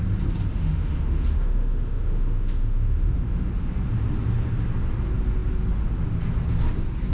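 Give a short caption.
A 2018 Volvo B7R city bus's 7-litre turbo diesel running as the bus drives, a steady low rumble with road noise.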